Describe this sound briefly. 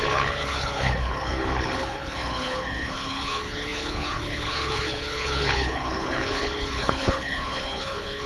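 Radio-controlled model helicopter with a smoking nitro engine, flying aerobatics. Its engine and rotor whine rises and falls in pitch all the time as it manoeuvres.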